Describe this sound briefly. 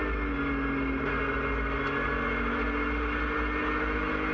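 Porsche 997.1 Cup race car's flat-six engine heard from inside the cockpit under hard driving.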